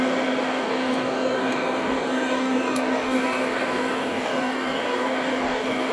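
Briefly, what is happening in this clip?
Electric fan running steadily: an even motor hum with a low steady tone over the rush of air.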